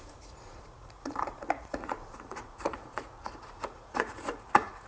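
Light plastic clicks and taps of hands working an LED bulb into a New Edge Mustang headlight housing: a dozen or so short, irregular clicks starting about a second in, the sharpest near the end.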